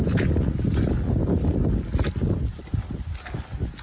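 Snow boots stepping through soft mud, about one step a second, with wind rumbling on the microphone.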